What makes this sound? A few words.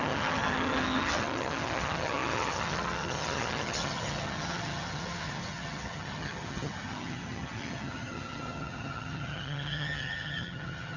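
drag race car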